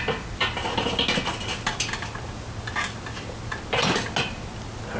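Scattered light metal clicks and clinks as a rotisserie spit loaded with a whole chicken is set into a Weber kettle's rotisserie ring, the clearest right at the start and about four seconds in.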